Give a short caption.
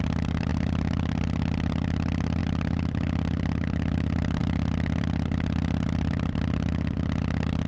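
Harley-Davidson Forty-Eight's air-cooled Sportster V-twin, through loud Vance & Hines exhausts, running at a steady speed with no rise or fall in pitch.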